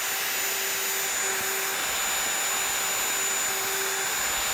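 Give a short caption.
A few faint clicks.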